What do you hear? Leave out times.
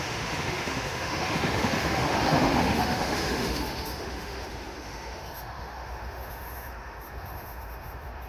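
Two coupled DR1AM diesel multiple units approaching with a steady engine drone. They grow loud as they pass close by.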